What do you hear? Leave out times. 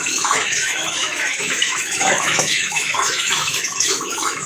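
Kitchen tap running into a steel bowl of leafy greens, water splashing as the leaves are rinsed and handled.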